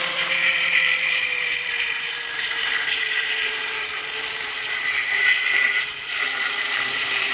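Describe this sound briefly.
Corded angle grinder cutting a steel joist hanger: a steady motor whine with a bright grinding hiss, the whine dragging slowly lower in pitch as the disc bites into the metal.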